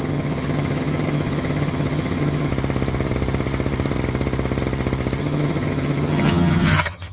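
Small 25 cc two-stroke engine of a NAC TP248-10SP petrol string trimmer idling steadily, just started with the choke switched off. Near the end it briefly gets louder, then winds down and stops.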